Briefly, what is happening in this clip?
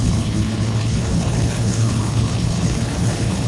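Brush cutter's small engine running steadily while cutting grass, its pitch dipping and recovering a few times as the load on the cutter changes.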